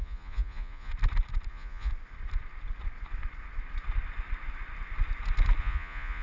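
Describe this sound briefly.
Mountain bike rolling along a rough trail, recorded by a camera on the bike: wind rumbling on the microphone.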